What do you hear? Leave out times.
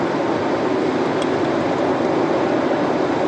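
Steady road and engine noise inside a Volkswagen up! cruising at highway speed, an even rumble of tyres on asphalt and engine with no changes.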